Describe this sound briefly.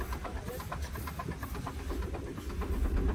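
Avery 18 hp steam traction engine running under steam: a steady rhythm of exhaust beats over hissing steam and a low rumble.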